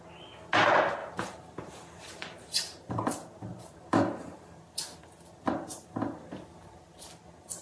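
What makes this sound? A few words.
cooking pot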